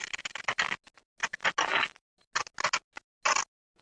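Scissors cutting through brown kraft-paper pattern, a quick series of short snips in four or five runs, trimming a curved piece off the pattern.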